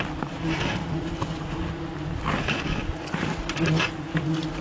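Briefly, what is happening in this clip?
German yellow jackets buzzing steadily in a swarm around their exposed paper nest. Scattered sharp clicks and rustles run through it as the comb is handled.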